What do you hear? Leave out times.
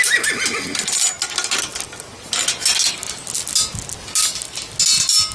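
Metal pipe paddock gate clanking and rattling in a run of knocks and clicks as it is handled, opened and shut.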